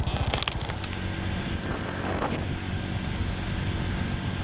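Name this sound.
motorcycle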